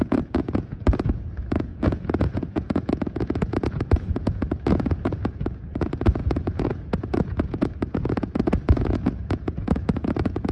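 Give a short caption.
Aerial fireworks display.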